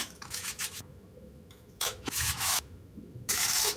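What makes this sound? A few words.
clicks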